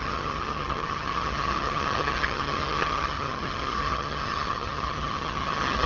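Whitewater rapids rushing and splashing around a kayak as it is paddled through big standing waves, heard close up from the boat as a steady, loud rush.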